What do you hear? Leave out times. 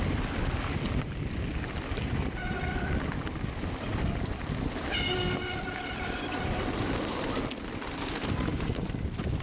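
Heavy wind buffeting on an action camera's microphone mixed with the rumble and rattle of a mountain bike descending a rocky gravel trail at speed.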